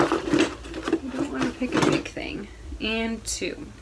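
Hands rummaging through a cardboard box of sample sachets and small tubes: rustling with a run of sharp clicks and knocks, loudest in the first second.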